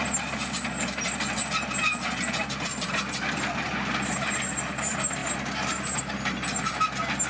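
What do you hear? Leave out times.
Komatsu D41P crawler bulldozer working under load while pushing a pile of red gravel: steady diesel engine noise with a constant clatter of steel tracks.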